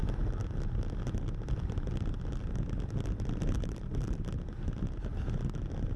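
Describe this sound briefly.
Wind rushing and buffeting over the microphone of a moving camera, a steady low rumble throughout.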